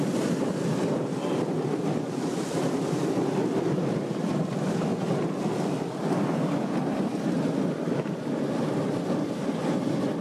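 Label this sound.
water spray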